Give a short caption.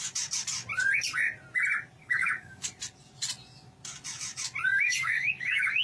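Caged white-rumped shama (murai batu) singing: varied phrases of clear whistled notes mixed with harsh, scratchy notes, delivered in bursts with short pauses between them.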